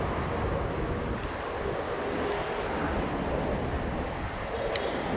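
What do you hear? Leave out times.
Steady low rumble of road traffic on the bridge deck overhead, with a hiss of outdoor noise.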